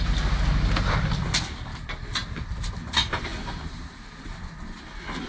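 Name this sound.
machine hum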